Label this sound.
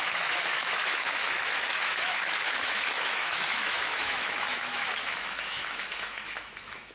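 audience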